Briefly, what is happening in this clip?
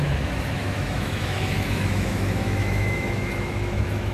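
Steady road traffic noise from cars on a busy city street, a continuous rumble with no single event standing out.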